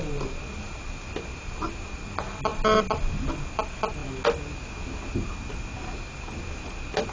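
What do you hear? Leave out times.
1965 portable transistor radio being tuned across the FM band between stations: a steady high whistle under faint hiss, broken by short clicks and two brief chirping squawks as the dial moves.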